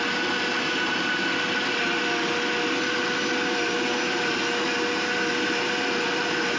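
Electric mixer grinder starting abruptly and running steadily, grinding a cooked masala to paste in its steel jar, with a constant motor whine over the grinding noise.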